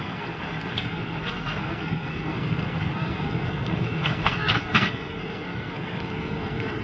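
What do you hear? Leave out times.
Small motorised rail trolley running along narrow-gauge track: a steady engine and running noise.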